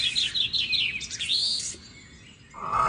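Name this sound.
chirping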